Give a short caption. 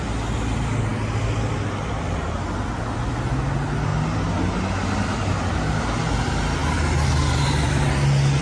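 City street traffic: cars driving past on asphalt, with steady engine hum and tyre noise.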